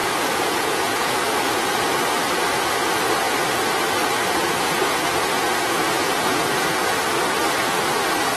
觀音瀑布, 埔里鎮蜈蚣里, Taiwan - There are waterfalls in the distance
waterfall, There are waterfalls in the distance
Zoom H2n MS+ XY